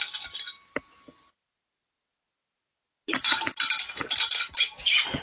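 Light clinks and clatters of small hard objects being handled: a few in the first second, then a gap of silence, then a busy run of clicks from about three seconds in.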